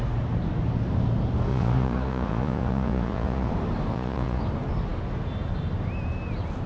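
Steady low rumble of a car running and moving, with a short high chirp near the end.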